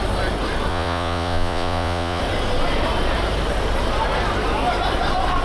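City street ambience: passers-by talking and cars moving along the street, over a steady low rumble.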